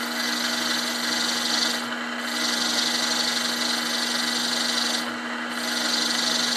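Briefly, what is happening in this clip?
Milling machine spindle running steadily at about 700 rpm with a two-flute 7/16" end mill counterboring a brass button.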